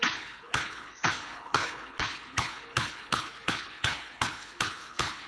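Basketball dribbled on a concrete floor: sharp, steady bounces about two a second that quicken slightly toward the end.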